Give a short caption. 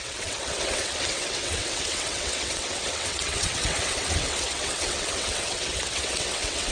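Heavy thunderstorm rain pouring down steadily, a sudden hard downpour, with a low rumble underneath and occasional sharp ticks of drops striking close by.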